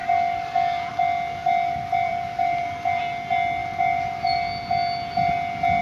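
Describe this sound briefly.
Railway level-crossing warning bell dinging in an even, rapid rhythm, signalling that a train is approaching.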